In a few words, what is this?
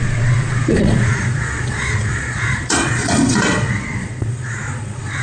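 pot lid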